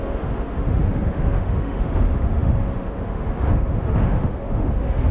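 Motorbike engine running at low road speed, with steady wind rumble on the microphone.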